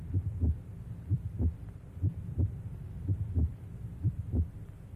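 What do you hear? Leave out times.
A heartbeat.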